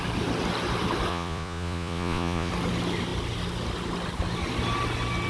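Steady wind noise on the microphone over a low, steady hum.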